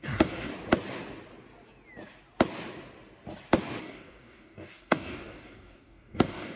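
Horn Dog "Red Ruby" consumer fireworks cake firing a string of shots: six sharp bangs about a second apart, each trailing off in a fading hiss.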